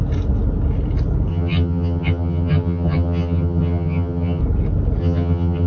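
A person biting into a soft Spam and egg biscuit and chewing it, with faint, irregular wet clicks of chewing.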